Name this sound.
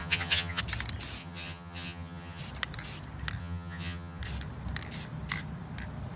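spray can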